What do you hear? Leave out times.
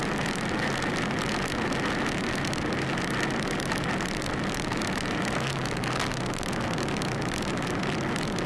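Yamaha 250 single-cylinder motorcycle engine running steadily at cruising speed, mixed with wind noise over the bike-mounted camera.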